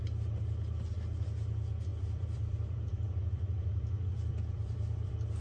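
Steady low hum of a running motor or appliance, with a few faint soft taps from hands handling a ball of bread dough.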